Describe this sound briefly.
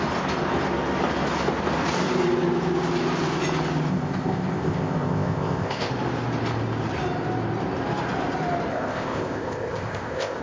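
Interior of a 1997 Neoplan AN440 transit bus under way: its CNG engine and drivetrain running, the engine note rising and falling as the bus speeds up and shifts, with knocks and rattles from the body.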